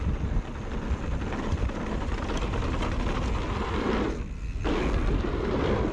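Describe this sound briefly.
Wind rumbling on the microphone and tyres rolling over a dirt trail during a mountain bike descent. The noise is steady.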